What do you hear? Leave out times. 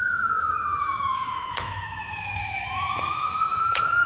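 Emergency vehicle siren wailing faintly.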